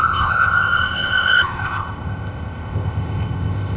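Several emergency-vehicle sirens wailing together, their overlapping rising and falling tones dying away about two seconds in, leaving a low rumble.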